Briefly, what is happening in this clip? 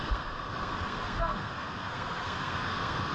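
Steady loud rush of a mountain canyon stream pouring down a rock chute into a pool, swollen to a high, fast flow by the previous day's rain.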